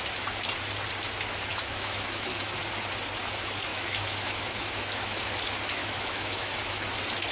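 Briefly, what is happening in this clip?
Steady rain falling on wet paving and garden foliage, with many sharp drops striking close by.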